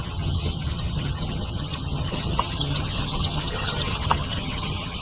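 Vegetables cooking in a miniature pot over a small wood fire, sizzling and bubbling in a steady hiss with faint ticks that gets a little brighter about two seconds in.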